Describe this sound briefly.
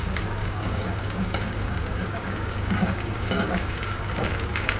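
Dosa batter sizzling in a little oil in a hot nonstick frying pan, with scattered light scrapes and taps of a steel spatula working around its edge.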